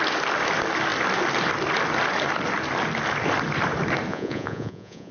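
Theatre audience applauding, stopping about four and a half seconds in.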